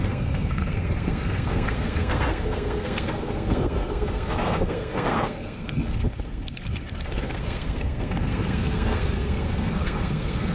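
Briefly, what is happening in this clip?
Wind rushing over the camera microphone, with the mountain bike's tyres rolling over a dry-leaf-covered dirt trail and knocks and rattles from the bike over bumps.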